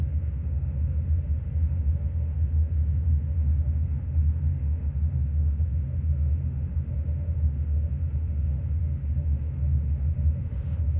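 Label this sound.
background rumble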